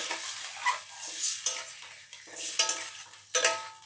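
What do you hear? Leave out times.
A long metal spatula stirring a watery curry in a steel kadai, scraping and clinking against the pan in about half a dozen strokes.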